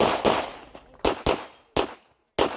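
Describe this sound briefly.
Glock 34 9mm pistol firing a rapid string of about a dozen shots at a practical-shooting stage, several in quick pairs.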